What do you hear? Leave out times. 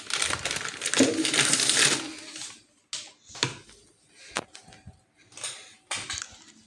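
Packaged food being put into a refrigerator.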